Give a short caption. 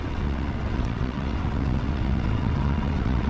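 Steady low rumble of city background noise, growing slowly louder.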